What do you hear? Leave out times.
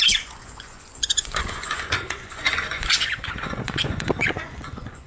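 Budgerigars chirping and squawking in short, scattered bursts of chatter.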